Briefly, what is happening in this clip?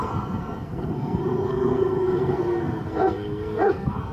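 Large Anatolian shepherd (Kangal-type) dog growling with a long drawn-out pitched tone.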